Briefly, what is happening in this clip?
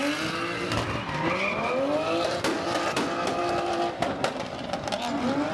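BMW E30 drift car's engine revving up and down again and again while its rear tyres squeal, spinning in a smoky drift.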